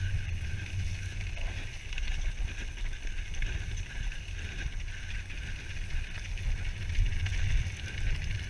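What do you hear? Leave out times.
Mountain bike riding fast down a dirt forest trail, heard from a bike-mounted action camera: constant wind buffeting the microphone with tyres rumbling and the bike rattling over the ground.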